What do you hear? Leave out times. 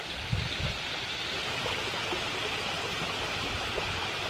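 Pork-stuffed bitter melon rings sizzling in hot oil in a pan, a steady frying hiss.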